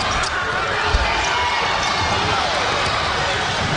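Steady crowd noise in a college basketball gym during live play, with a few short sharp sounds from the court near the start as players fight for a rebound.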